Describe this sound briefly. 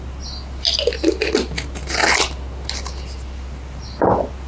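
Handling sounds from pouring vanilla extract out of a small glass bottle into a glass mixing bowl and putting the bottle away.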